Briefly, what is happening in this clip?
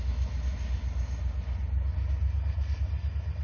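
Diesel-electric locomotive and a train of oil tank cars rolling past: a steady low rumble that builds as the locomotive comes nearest and stays strong, with thin high whines drifting slowly up in pitch.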